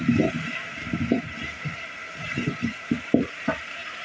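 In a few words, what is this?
stirring pot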